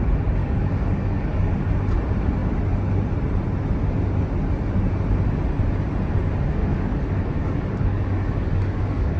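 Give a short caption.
A car driving, heard from inside the cabin: a steady low drone of engine and tyre noise on a snowy, slushy road.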